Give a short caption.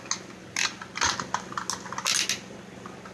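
Irregular plastic clicks and taps from a small toy ladder fire truck being handled and set down, with a few louder knocks spread through.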